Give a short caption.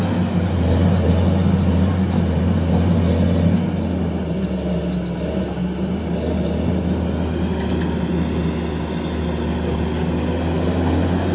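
Diesel engine of a CASE crawler dozer working, a steady low drone that surges and eases several times as the machine moves and pushes dirt.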